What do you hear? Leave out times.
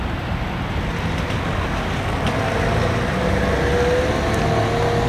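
Outdoor wind ambience: a steady low rumble of wind on the microphone.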